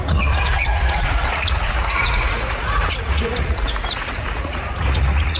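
Badminton doubles rally on a wooden gym floor, with repeated sharp cracks of rackets striking the shuttlecock. Feet thud and shoes squeak on the boards, and everything echoes in a large hall.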